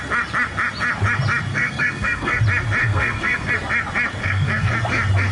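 A flock of white domestic ducks quacking constantly, short calls following one another at about five a second.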